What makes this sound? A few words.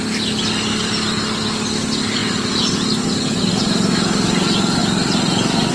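birds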